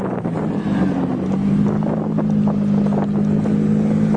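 Nissan 240SX drift car's engine idling steadily close by, its pitch easing down in the first second or so and then holding level, with wind buffeting the microphone.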